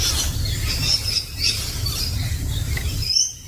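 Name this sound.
bird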